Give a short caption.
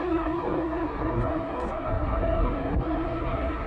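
High-pressure gas venting from a rocket engine test stand: a steady rushing with a held droning tone and its overtones running through it.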